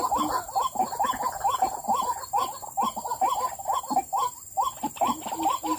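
White-breasted waterhen calls: a fast series of repeated croaking notes, about three or four a second, going on without a break.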